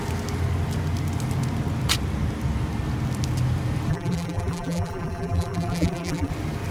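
Steady low motor hum with scattered light ticks and one sharper click about one and a half seconds in.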